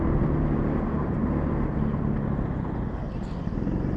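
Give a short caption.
Go-kart motor running under load through the laps, its pitch rising and falling as the kart speeds up and slows for the corners.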